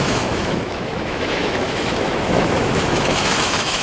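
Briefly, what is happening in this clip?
Wind rushing over the camera microphone along with the hiss of skis sliding on snow during a downhill run.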